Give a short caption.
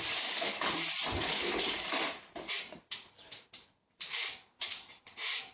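Honda CR500 two-stroke dirt bike engine being kick-started, catching in three short spells of running with scattered single sharp pops between them, dying out each time. It fires but will not stay running, which the owner thinks could be a too-weak throttle valve spring in the Smartcarb letting the engine's vacuum bypass the choke circuit.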